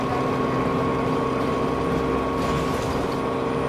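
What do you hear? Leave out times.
Interior sound of a Dennis Trident double-decker bus running: a steady engine and drivetrain drone with a steady whine, and a few brief rattles.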